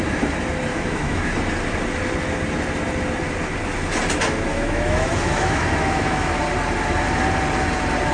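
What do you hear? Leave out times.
Hastings DEMU diesel-electric train running on the line, heard from the cab, with the steady drone of its English Electric 4SRKT diesel engine.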